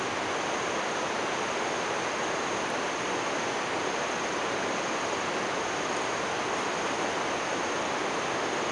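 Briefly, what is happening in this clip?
Steady, even rush of a distant waterfall and rapids, with a thin steady high whine above it.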